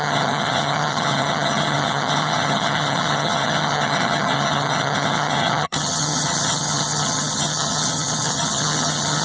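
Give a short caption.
International 966 tractor running a PTO-driven grinder-mixer.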